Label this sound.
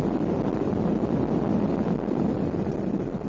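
jet engine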